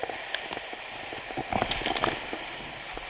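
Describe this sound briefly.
Kayak paddling on a creek: irregular knocks and clicks of the paddle against the boat, with splashing and rushing water.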